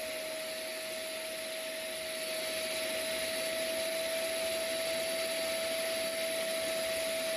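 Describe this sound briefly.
Shark Multivac NH15 vacuum cleaner running at full power, a steady motor whine with one high tone held throughout.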